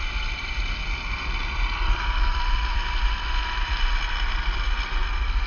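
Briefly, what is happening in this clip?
Zip-line trolley pulleys running fast along the steel cable: a steady high whine with a rushing hiss.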